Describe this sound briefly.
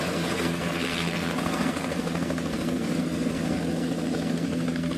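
Bell 206L LongRanger helicopter hovering low and turning in place: its single turbine engine and main rotor blades give a steady, loud running sound with an even beat, unchanged throughout. It is on a test hover after new tail rotor pitch links and other tail rotor parts were fitted.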